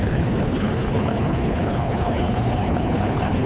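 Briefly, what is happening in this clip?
Legend race car's Yamaha four-cylinder motorcycle engine heard from inside the open cockpit, over wind and road noise.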